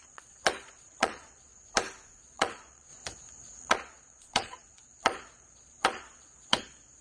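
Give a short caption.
Chopping blows on wood.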